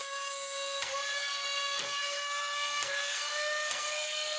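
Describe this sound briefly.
Euroflex Monster of Italy handheld vacuum's motor running flat out in a steady high-pitched scream, its intake opened up and its filter removed.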